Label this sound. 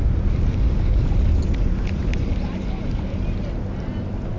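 wind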